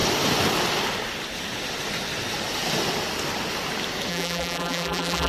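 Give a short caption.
Small sea waves breaking and washing up a pebble and rock shore.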